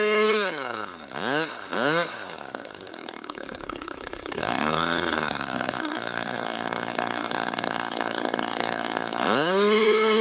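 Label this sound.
model engine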